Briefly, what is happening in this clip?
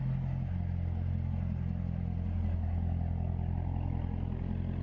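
2019 Corvette ZR1's supercharged V8 running steadily at low revs as the car creeps slowly.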